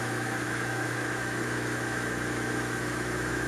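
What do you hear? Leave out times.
Small outboard motor pushing a boat at low speed.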